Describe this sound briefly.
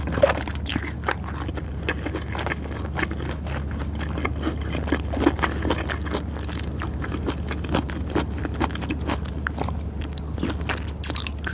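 Close-miked wet chewing of raw fish and sushi rice, with many small irregular mouth clicks and smacks.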